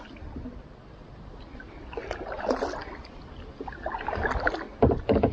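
Kayak paddle strokes splashing in the water, in a few spells, with the loudest splashes near the end.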